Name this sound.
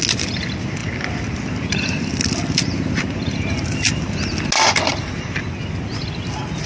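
knife on pot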